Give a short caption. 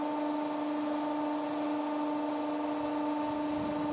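Hydraulic servo actuator test rig running a high-frequency cycle, about 200 Hz at 50 kN: a loud, steady hum with a strong constant pitch over a hissing background.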